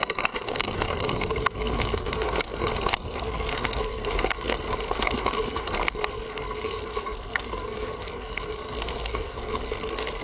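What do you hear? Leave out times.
Mountain bike running fast downhill on a dirt trail: a constant rush of tyres on dirt and wind on the microphone, with a steady stream of rattles and knocks from the bike over rough ground.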